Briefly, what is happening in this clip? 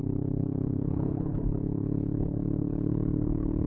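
Motorcycle engine running steadily at road speed, heard from on the bike, with a steady, even-pitched drone.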